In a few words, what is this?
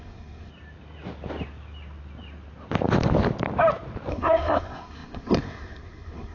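dog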